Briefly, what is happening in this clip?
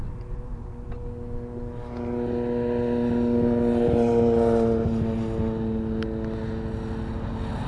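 A passing engine.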